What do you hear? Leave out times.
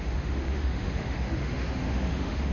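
Steady city street noise: car traffic on a wide, slushy avenue with the murmur of passers-by's voices, and a low rumble of wind on the microphone.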